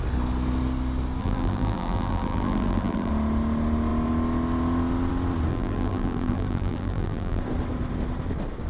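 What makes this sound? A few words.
motorcycle engine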